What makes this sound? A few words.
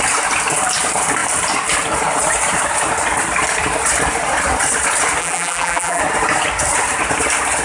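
rain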